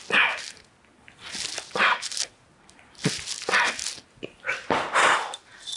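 A person's sharp, breathy exhales, four of them about a second and a half apart, one with each toe-touch crunch rep.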